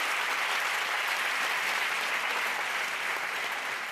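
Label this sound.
applause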